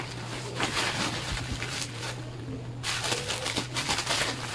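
Bubble wrap around a ring light and tripod crinkling and rustling in repeated bursts as it is handled and unwrapped.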